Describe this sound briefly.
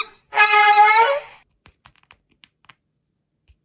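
Squeaky rubber toy being squeezed by hand.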